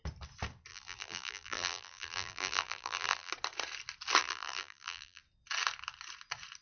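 Fingers rummaging through a tray of small metal parts (washers, nuts, bearings), the parts rattling and clinking against each other while a thicker washer is sought, with a short pause near the end.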